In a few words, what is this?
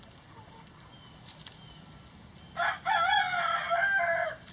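chicken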